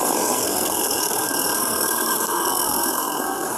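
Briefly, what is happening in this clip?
A Regner Konrad G-scale live-steam locomotive hauling a short train of open wagons runs past with a steady rush of steam and wheel noise.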